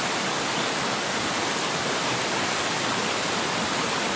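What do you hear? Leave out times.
Stream water running with a steady, even hiss.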